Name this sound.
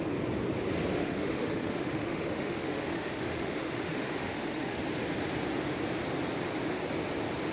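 ocean waves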